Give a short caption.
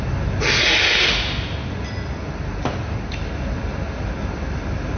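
Two loud, hissing slurps of coffee sucked off a cupping spoon.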